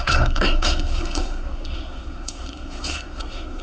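Hard plastic card holders clicking and clattering as they are handled. One sharp click comes about a quarter second in, a few more follow within the next second, and fainter taps come after.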